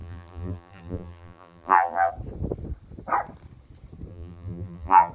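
Small dogs barking during rough play: five short, sharp play barks, a quick pair about one and a half seconds in, one a second later, and another quick pair near the end.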